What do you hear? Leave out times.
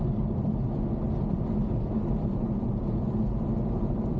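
Ferrari GTC4Lusso cruising on the open road, heard from inside the cabin: a steady engine drone over road and tyre noise.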